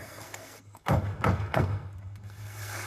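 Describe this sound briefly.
Claw hammer knocking on a timber block laid across foam insulation board, driving the board down into its frame for a friction fit. The blows come in quick bursts of several knocks with short pauses between.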